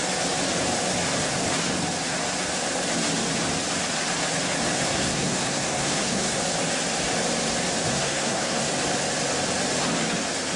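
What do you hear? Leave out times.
Plastic crate grinder (granulator) running under load, its electric-motor-driven rotor chopping injection-moulded Pepsi crates fed into the hopper into regrind: a loud, steady, dense grinding noise with a faint steady hum.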